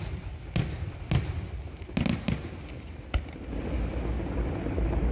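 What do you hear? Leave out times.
Aerial firework shells bursting, a string of sharp bangs at uneven intervals, some close together in pairs, with low rumbling between them.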